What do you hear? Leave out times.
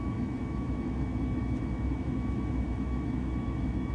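Steady cabin noise of a Boeing 737 MAX 8-200 in flight: a constant rumble of its CFM LEAP-1B turbofans and the passing air, heard from inside the cabin, with a few steady high tones over it.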